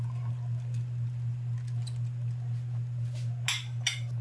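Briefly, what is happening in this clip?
A metal spoon clinking and scraping against a cooking pot a handful of times as cabbage leaves are pushed down into beef stew, over a steady low hum.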